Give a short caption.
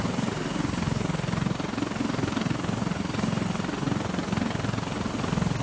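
Lynx naval helicopter running on deck with its main rotor turning at speed: a loud, fast, steady rotor chop over a continuous high turbine whine.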